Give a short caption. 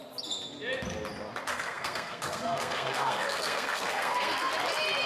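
Basketball game in a sports hall: a ball bouncing on the wooden court under voices calling and shouting.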